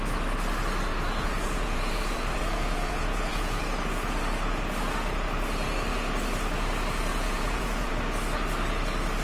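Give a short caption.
Truck engine running steadily under load, the kind that drives a truck-mounted hydraulic crane.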